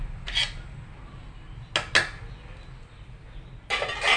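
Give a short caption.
Metal spatula scraping and clanking against a metal wok while stir-frying pork, mushrooms, onion and carrot, in several short bursts with pauses between.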